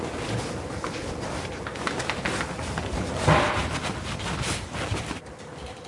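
Rustling and handling of clothes and bedding, with a short sharp noise about three seconds in and a louder one near the end, over a faint steady room hum.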